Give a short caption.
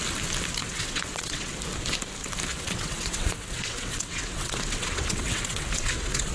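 Rain falling on wet snow and leaf litter: a steady hiss with many single drops ticking sharply.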